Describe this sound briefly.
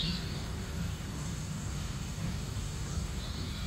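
Birds chirping in the background, many short high calls scattered throughout, over a low steady hum.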